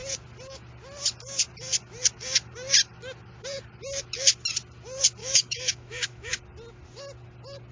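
Weasel giving a rapid series of short squeaky chirps, about three a second.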